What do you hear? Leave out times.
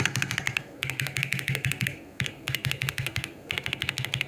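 Typing on an RK Royal Kludge S98 96% mechanical keyboard fitted with pale green tactile switches.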